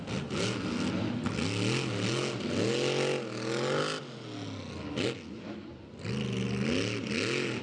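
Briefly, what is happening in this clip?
Monster truck engine revving hard, its pitch climbing and falling again and again as the truck is driven around the track.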